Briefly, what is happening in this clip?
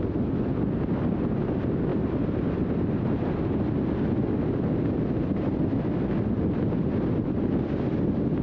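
Steady road noise of a car driving at speed: an even low rumble of tyres on the road surface and engine, with no distinct events.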